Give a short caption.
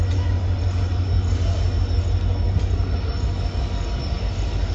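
Passenger train drawn by an electric locomotive approaching, with a steady low rumble.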